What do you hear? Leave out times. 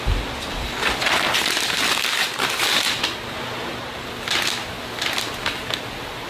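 Irregular clicks, light knocks and rustles of plastic pedestal fans being handled and moved, over a steady background hiss.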